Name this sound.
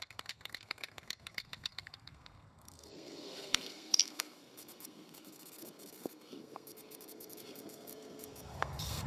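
spray can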